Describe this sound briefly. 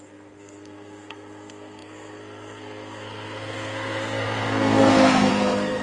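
A motor vehicle approaching and passing close by.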